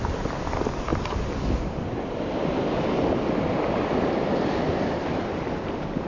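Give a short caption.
Ocean surf breaking and washing up over a pebble beach, its hiss swelling as each wave comes in, with wind on the microphone.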